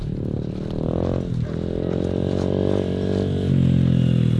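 Small clutchless semi-automatic pit bike engine running under a rider. The revs climb, dip briefly about one and a half seconds in, then run steadier and grow louder as the bike comes closer.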